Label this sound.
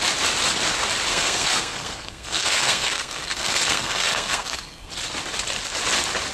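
rustling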